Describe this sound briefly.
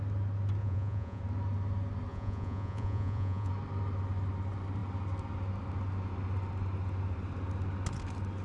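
Wood fire crackling under cooking pots.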